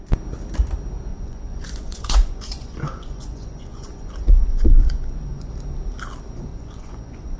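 Close-miked eating sounds: crisp dried seaweed (nori) wrapped around rice crunching and crackling as it is bitten and chewed, in irregular bursts, densest about one and a half to two and a half seconds in.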